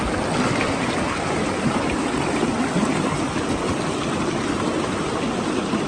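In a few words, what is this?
stream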